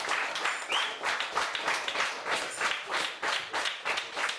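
Audience applauding, the clapping falling into a fairly regular beat of about two claps a second.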